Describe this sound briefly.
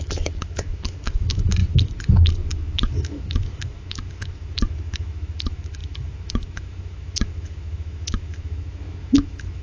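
Close-miked ASMR mouth sounds.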